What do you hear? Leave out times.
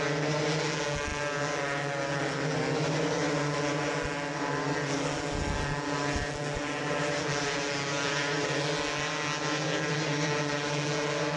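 Engines of several 270-class micro sprint cars running together on warm-up laps, a continuous engine drone whose pitch wavers up and down as the cars circle.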